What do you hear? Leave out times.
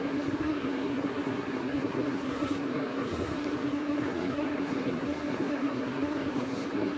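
Steady hum of a fan with one constant low tone, unchanging throughout. Faint short scrapes of a straight razor on stubble come and go over it.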